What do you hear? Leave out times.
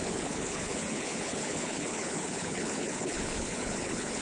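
Swollen, muddy river rushing over rock ledges: a steady, unbroken sound of fast white water.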